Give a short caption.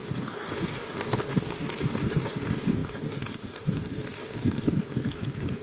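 Wind buffeting the microphone of a camera riding along on a gravel bike, with a constant rumble of tyres rolling over a gravel track and scattered small ticks and crunches.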